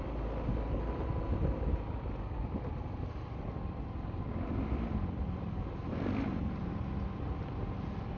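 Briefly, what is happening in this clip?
Motor vehicle driving along a concrete road.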